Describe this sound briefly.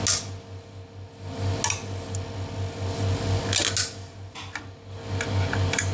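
APC Smart-UPS SURTD online UPS running with a low, pulsing hum that drops away and returns several times, with scattered sharp clicks.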